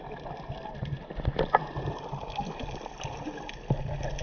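Sea water heard underwater through a submerged camera: a muffled low rumble of moving water with scattered bubble clicks and pops from swimmers' kicks, growing louder about four seconds in.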